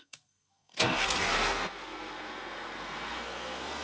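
A bus engine starts with a sudden loud burst about a second in, then runs steadily with a low hum.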